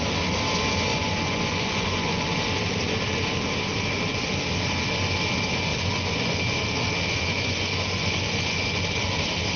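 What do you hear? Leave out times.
Jet airliner engines running at a distance: a steady rushing noise with a thin high whine.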